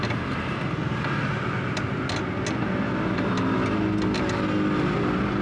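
A motor vehicle engine running, its pitch rising a little around the middle, with scattered sharp clicks and taps over it.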